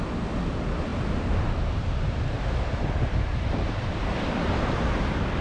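Ocean surf washing steadily onto a beach, with wind buffeting the microphone and adding a low rumble.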